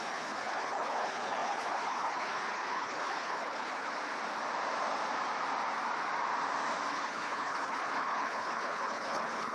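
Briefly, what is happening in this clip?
Steady rushing background noise that slowly swells and eases, with no distinct events.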